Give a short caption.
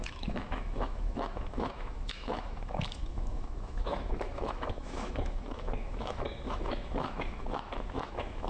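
Close-miked chewing of pan-fried dumplings: a dense, continuous run of quick wet clicks and smacks of mouth and teeth.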